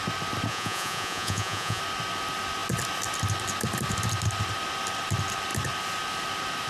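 Computer keyboard being typed on: a quick run of keystrokes from about two and a half to five and a half seconds in, after a few faint scattered clicks, over a faint steady hum.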